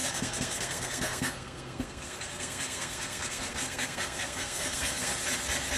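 Felt-tip marker rubbing on paper in quick, repeated back-and-forth colouring strokes.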